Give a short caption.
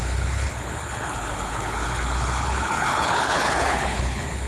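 Highway traffic: truck and car engines running.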